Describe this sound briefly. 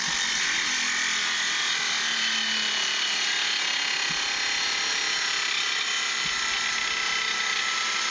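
Angle grinder with a cutoff wheel cutting through a car's steel coil spring, shortening it to lower the car.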